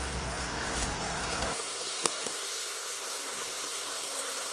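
A few faint metal clicks and taps from a ratchet and a connecting-rod cap being handled on a GM LT1 V8's crankshaft. They sit over a low steady hum that drops out about two seconds in, leaving a thin steady whine.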